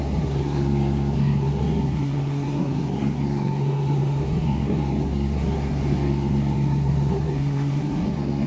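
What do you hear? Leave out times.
Cabin drone of a Tecnam P2006T's two Rotax 912 four-cylinder engines and propellers in steady cruise.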